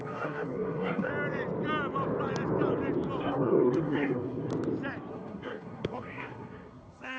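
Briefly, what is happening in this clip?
Voices calling across a grass training pitch, with a few sharp thuds of a football being struck, about three in all.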